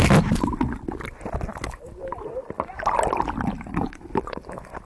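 Seawater splashing over a camera held at the surface, with a loud splash at the start, then gurgling and sloshing as the lens dips in and out of the water.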